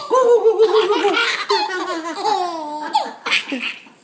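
Baby laughing hard: a long run of high-pitched giggles that dies away near the end.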